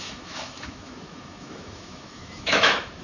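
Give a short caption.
A steady single-pitched tone from the television playing a VHS tape.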